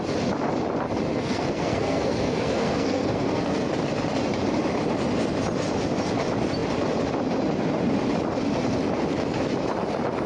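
Freight cars of a manifest train rolling past at speed, a mix of boxcars, covered hoppers and tank cars. Their steel wheels make a steady, continuous noise on the rails.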